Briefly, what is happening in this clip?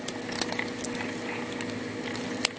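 Light, scattered clicks and taps of small plastic camera parts being handled as the action camera's circuit board is worked out of its plastic inner case.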